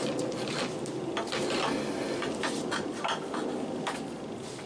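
Scattered clicks and light knocks of a handheld electric drill being turned round and handled in the loosened collar clamp of a drill stand; the drill is not running.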